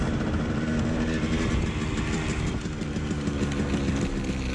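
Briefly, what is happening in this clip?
Yamaha RX100's two-stroke single-cylinder engine running while the motorcycle is ridden.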